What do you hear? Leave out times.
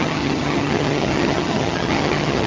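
JR Yamanote Line electric train pulling out of the platform: a steady rumble of wheels on rail, with a motor whine slowly rising in pitch as it gathers speed.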